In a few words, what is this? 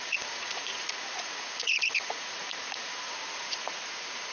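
hand handling parts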